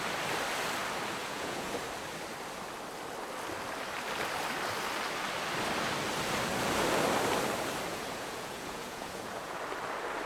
鐵堡, Nangan Township - On the rocky coast
Sound wave, On the rocky coast
Zoom H6 +Rode NT4